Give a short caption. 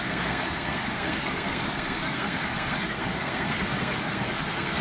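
Kaman K-MAX helicopter's Honeywell T53 turboshaft engine running on the ground with its intermeshing rotors turning.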